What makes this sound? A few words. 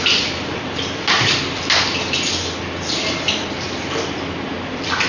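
paint splashing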